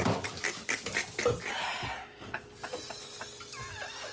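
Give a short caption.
Plastic bottles and a jug clattering as they are grabbed and handled at a kitchen sink, with a man's pained groans and whimpers from a mouth burning after a very hot chip.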